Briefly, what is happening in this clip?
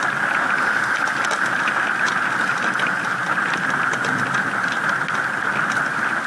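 Steady heavy rain falling, an even hiss with scattered sharp ticks of individual drops.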